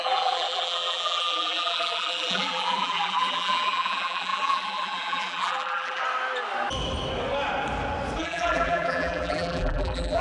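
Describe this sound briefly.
Live sound of a basketball game in an echoing gym: a ball bouncing on the hardwood court, with players' and spectators' voices throughout.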